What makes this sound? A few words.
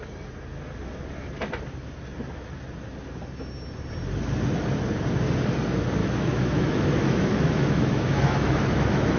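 vehicle engine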